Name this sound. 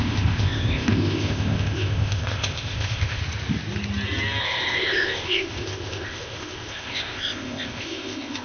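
cow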